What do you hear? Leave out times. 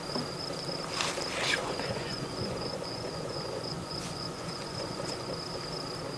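An insect trilling: one steady, high-pitched chirring that runs on without a break.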